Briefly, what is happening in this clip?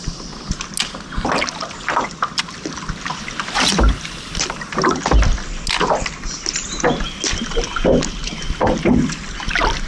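Water lapping and slapping against the hull of a Hobie Lynx pedal kayak under way.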